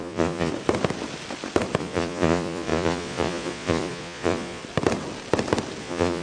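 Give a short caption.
Fireworks display.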